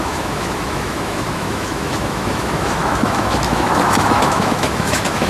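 Footsteps of a person and a trotting dog on an asphalt road, faint at first and growing louder and more frequent over the last few seconds as they come close.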